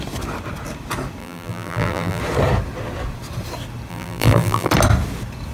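Putty knife working in the seam of a Mac mini's case with faint scraping and small clicks, then two sharp snaps about half a second apart near the end as the case's internal tabs pop loose.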